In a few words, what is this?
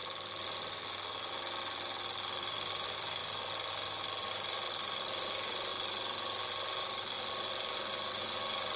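hot air engine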